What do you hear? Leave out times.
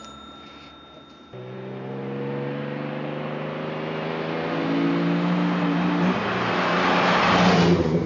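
Ford Barra 4.0-litre straight-six in an FJ40 Landcruiser accelerating toward the camera along a gravel road, its engine note rising as it comes.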